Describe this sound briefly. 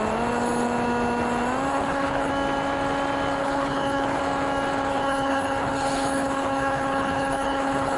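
TekSumo flying wing's NTM 28-26 brushless motor and 8x6 propeller, heard close from the onboard camera, running with a steady whine over airflow hiss.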